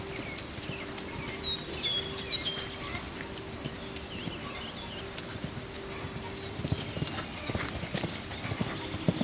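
Hoofbeats of a Westphalian/Thoroughbred gelding cantering on a sand arena: an uneven run of soft knocks.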